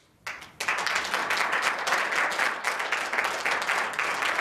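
Audience applauding: a few scattered claps about half a second in, then steady, dense applause from about a second in.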